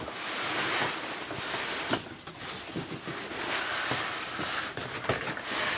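Clear plastic wrapping and cardboard packaging rustling and crinkling continuously as hands work inside the box, with a few soft knocks.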